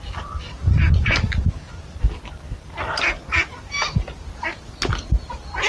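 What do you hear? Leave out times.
A group of young ducks giving scattered short calls as they move along together, with a few sharp knocks in between.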